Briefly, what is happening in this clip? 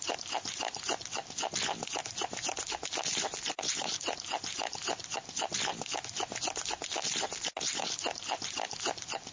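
A hyrax chewing close up.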